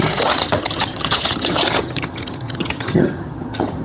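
Foil wrapper of a Donruss football card pack being torn open and crinkled by hand: a quick run of crackles that dies away about two and a half seconds in.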